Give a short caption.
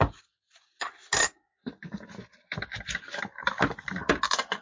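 Handling noises: rustling and scraping from gloved hands, with a string of sharp knocks and clicks as a silver-coloured coin is picked up and set down on a test plate.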